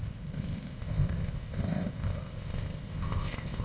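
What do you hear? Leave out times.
A cat purring steadily, close to the microphone.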